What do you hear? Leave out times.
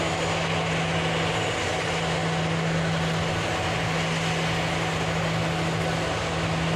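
Steady mechanical hum and hiss from an Airbus A340-300 being towed by a towbarless tug, with a constant low drone under it.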